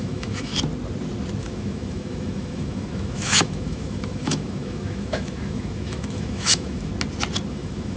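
Pokémon trading cards being slid one at a time from the front of a hand-held stack to the back: two soft swishes about three seconds apart, with fainter card ticks between, all very quiet.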